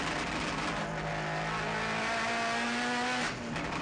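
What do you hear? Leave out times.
Mitsubishi Lancer race car engine heard from inside the cockpit: it idles steadily.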